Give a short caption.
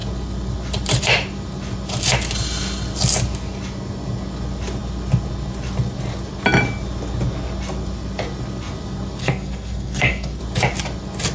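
Beef strips cooking in a covered frying pan: faint scattered pops and ticks at uneven intervals over a low steady hum.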